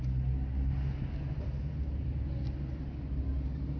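Steady low rumble of an engine running, with a faint click or two.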